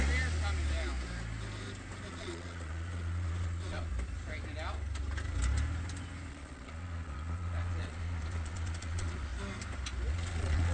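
1943 Willys MB jeep's engine running at low revs as it crawls over rock, the revs swelling and easing as the driver works the throttle.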